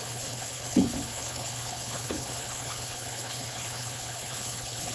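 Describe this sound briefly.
A few knocks of things being set down or moved on a kitchen counter during clean-up.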